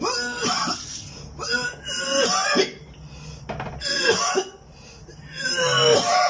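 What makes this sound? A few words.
retching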